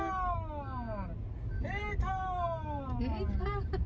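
A small child's high voice in long, falling wails, three of them about two seconds apart, over the low rumble of the car's engine and road noise inside the cabin.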